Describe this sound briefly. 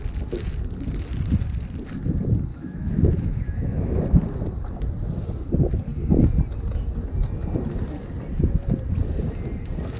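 Wind buffeting the microphone on open water: a low rumble that swells and drops in gusts, with a few light knocks scattered through.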